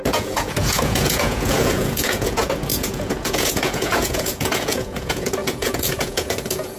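Rapid plastic clicking and clattering. About four and a half seconds in, the Beyblade X tops Leone Claw 5-60P and Weiss Tiger 3-60U are launched into a clear plastic stadium, where they spin and knock against each other, with one hard hit near the end.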